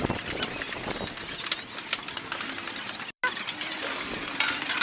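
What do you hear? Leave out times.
Busy wet-market ambience: a steady clatter of small knocks and clinks from the stalls over a general din of activity.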